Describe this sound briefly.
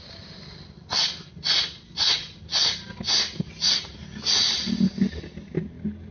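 A person breathing through the right nostril only, the left held shut with a finger: a long breath in.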